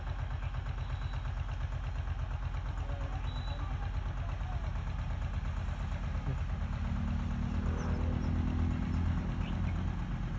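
Eicher tractor's diesel engine running hard under load as it strains to drag a stuck, soil-laden trolley. The drone grows deeper and stronger from about six and a half seconds in.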